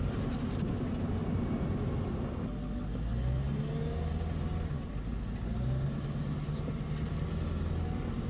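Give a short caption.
Pickup truck's engine and road noise heard inside the cab, a steady low drone while cruising.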